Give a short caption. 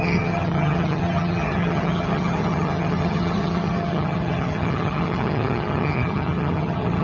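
Steady low drone of a crane ship's diesel engine running while the ship's crane works its clamshell grab; the pitch holds level throughout.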